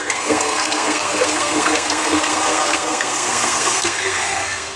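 Stand mixer running at high speed, its wire whisk beating egg whites toward stiff peaks. A steady motor whine with the whisk whirring in the steel bowl starts abruptly and fades out near the end.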